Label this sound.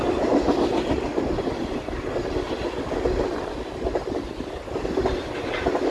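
freight train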